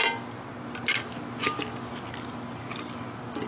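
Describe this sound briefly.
Hardened-steel U-lock being fitted around a bike frame and post.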